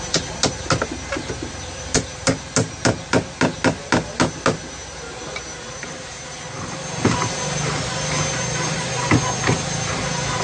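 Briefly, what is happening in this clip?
Sharp clicks as a spool of flux-core welding wire is fitted and turned by hand on its holder.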